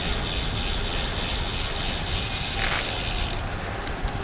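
Road bike rolling on wet asphalt: the tyres hiss through the water, with the rear hub's freewheel ticking as it coasts. The high hiss eases about three and a half seconds in.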